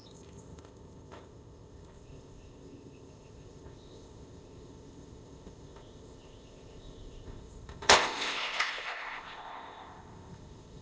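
A single shot from a Mossberg 640K Chuckster .22 Magnum bolt-action rifle about seven and a half seconds in: a sharp crack followed by an echo that dies away over about two seconds.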